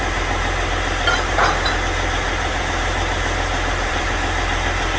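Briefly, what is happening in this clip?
Heavy truck engine idling steadily.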